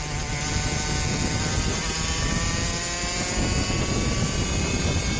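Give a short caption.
Two-stroke racing kart engine at high revs. Its pitch climbs as the kart accelerates out of each corner and drops off as the driver lifts and brakes, several times over.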